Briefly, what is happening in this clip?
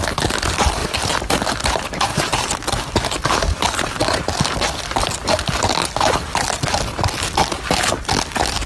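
Horse hooves clip-clopping on hard ground: a quick, irregular run of sharp hoof strikes.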